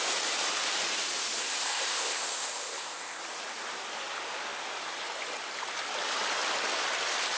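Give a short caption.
Small sea waves breaking and washing up over sand close by.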